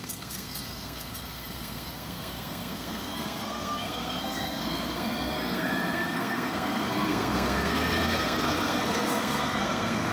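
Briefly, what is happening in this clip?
Alstom Citadis 305 tram pulling away, its traction motors whining in several tones that rise in pitch as it speeds up and gets louder.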